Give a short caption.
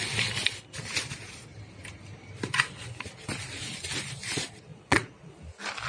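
Camera gear being handled and packed into a padded camera backpack: irregular fabric rustling and scraping, soft knocks of the camera and lenses, and a few short ripping sounds.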